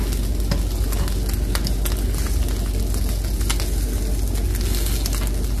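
Slices of lamb-and-beef gyro meat sizzling in a hot, unoiled pan, with scattered pops and crackles as the fat renders and the edges crisp.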